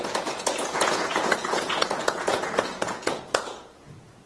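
A small congregation applauding, a dense patter of hand claps that fades away after about three and a half seconds.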